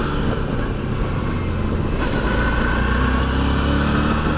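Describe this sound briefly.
Motorcycle engine running on the move, its pitch climbing several times as it accelerates and dropping back between climbs, over a steady rush of noise.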